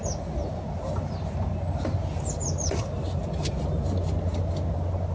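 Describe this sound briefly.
Scattered metal clicks and taps from a hand tool working a Jubilee hose clip loose on a coolant hose, over a steady low hum.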